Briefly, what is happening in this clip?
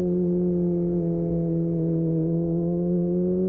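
Kawasaki ZX-25R's 250 cc inline-four running loudly through an aftermarket DX Generation Pro Race exhaust with the dB killer out.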